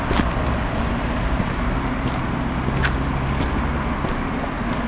cologne, stadtgarten, sbahn haltestelle - station walk
short walk along the stracks and down the station, late evening
September 2011